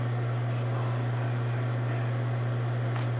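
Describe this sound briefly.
A steady low hum that does not change.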